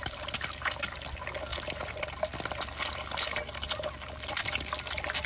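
Eggs frying in oil in a frying pan, sizzling with a rapid, irregular crackle of popping oil.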